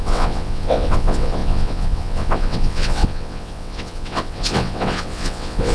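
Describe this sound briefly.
Plastic cable ties being threaded through holes in plywood and pulled tight with pliers: scattered clicks, scrapes and handling noise.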